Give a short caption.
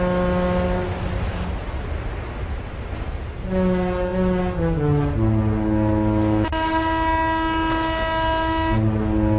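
Large ship's horn sounding long blasts.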